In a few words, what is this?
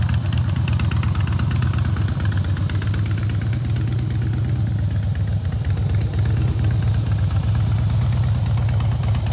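motorcycle engine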